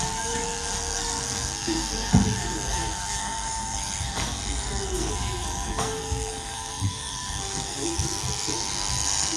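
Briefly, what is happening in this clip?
Corded electric hair clippers buzzing steadily while trimming a beard, with a few light knocks.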